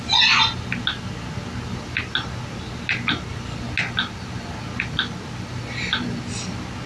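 Plastic remote-control buttons being pressed, about one click a second, many as quick press-and-release double clicks, as the on-screen menu is scrolled.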